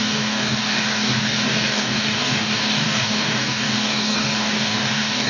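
CNC spindle motor running steadily at speed while drilling 1 mm holes in a copper-clad PCB, an even motor hum and hiss.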